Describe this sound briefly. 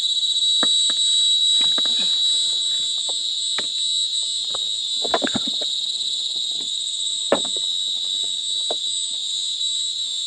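Steady, high-pitched drone of insects, with scattered light clicks, snaps and knocks on top. The brush cutter engine is not running.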